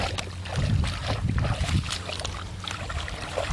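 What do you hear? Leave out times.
Footsteps of a person in rubber boots wading through shallow flood water in a flooded field, sloshing and splashing with each stride.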